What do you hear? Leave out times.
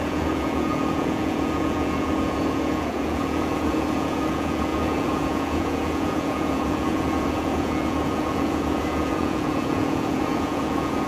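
Parasail boat's engine idling steadily while it warms up toward about 150 degrees; an even, unchanging hum.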